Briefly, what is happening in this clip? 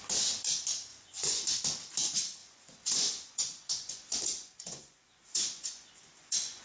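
A dog's claws clicking and scrabbling on a laminate floor as it pounces and turns after a laser dot, in about a dozen irregular quick bursts.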